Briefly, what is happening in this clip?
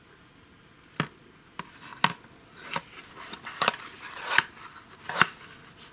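Small cardboard box being handled and opened by hand: faint taps, clicks and scrapes of card.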